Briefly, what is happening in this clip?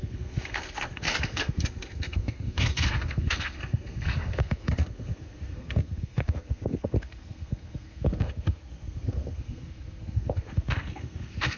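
Packing tape being peeled off and pressed onto a plastic poly mailer: crinkling plastic, the rip of tape strips pulled free, and hands rubbing and tapping the package on a shelf, in irregular rustles and clicks.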